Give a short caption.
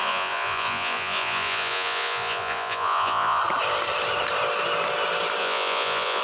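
Small electric motor of a Huina RC dump truck's tipper lift whining as the bed tips up, running in stretches that stop and start.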